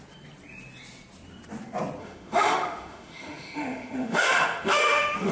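Dog barking: a handful of short, loud barks, the loudest about two and a half seconds in and two more close together near the end.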